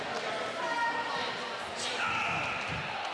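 Many overlapping voices of a karate class practising in pairs, echoing in a large gym hall, with a sharp impact about two seconds in.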